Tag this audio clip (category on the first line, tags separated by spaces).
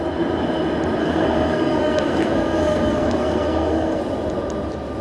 Soundscapes > Urban
tampere tram